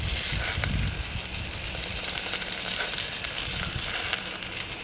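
Hamburger sizzling in a wire grill basket over a small wood fire in a Littlbug Sr. camp stove, with a few faint crackles from the burning wood. A low rumble of breeze on the microphone runs underneath.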